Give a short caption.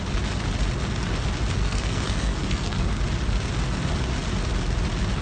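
Heavy rain drumming on a car's windshield and roof, heard from inside the moving car over a steady low rumble of road and engine.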